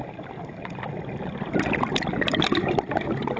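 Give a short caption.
Scuba diver's exhaled bubbles from the regulator, recorded underwater.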